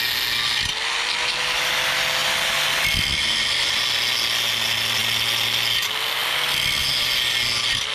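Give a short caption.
Angle grinder with a grinding wheel spinning up.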